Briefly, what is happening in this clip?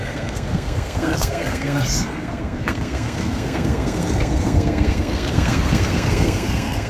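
Wind buffeting the microphone as a steady low rumble, with faint voices of people walking by.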